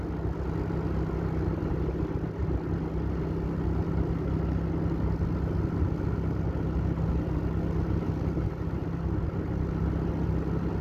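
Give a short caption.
A vehicle engine running steadily on the move.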